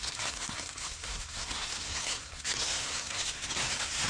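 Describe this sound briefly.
Dry oak leaves crunching and rustling as a bundle of dead sticks and branches is gathered and dragged through the leaf litter, with many small clicks of twigs knocking together.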